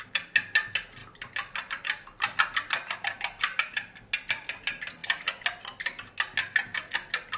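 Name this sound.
spoon in bowl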